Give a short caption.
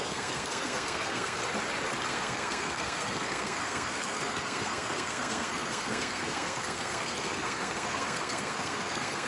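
Heavy rain on a tin roof and the yard, with runoff pouring off the roof edge and splashing into a water-filled plastic drum: a steady, even rush of water.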